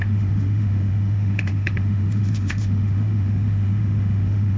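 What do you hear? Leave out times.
A steady low hum runs throughout, with faint scattered clicks and light rustles of garlic and onion being peeled by hand with a small knife over a plastic cutting board.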